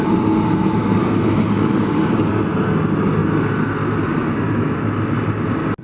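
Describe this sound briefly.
Diesel engine and hydraulics of a John Deere 437E log loader running steadily as it works its boom and grapple.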